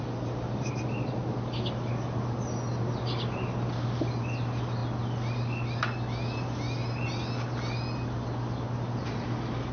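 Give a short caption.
Backyard songbirds chirping and singing: scattered short chirps and slurred notes.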